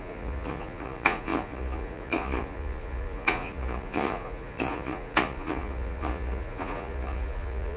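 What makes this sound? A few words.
stirring pan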